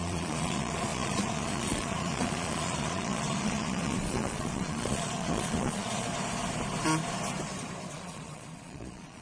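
John Deere tractor diesel engines running steadily under load, with a brief beep about six and a half seconds in; the engine sound drops somewhat near the end.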